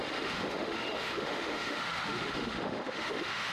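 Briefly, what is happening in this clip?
Armored military truck's diesel engine idling steadily.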